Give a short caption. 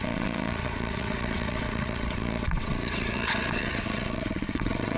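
Dirt bike engine running while it is ridden along a bumpy woodland trail, its pitch rising and falling with the throttle, with frequent knocks and rattles from the rough ground.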